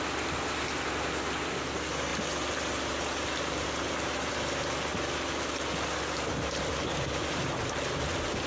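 Steady rain falling on trees and a puddled dirt yard, with a few separate drop ticks standing out in the second half.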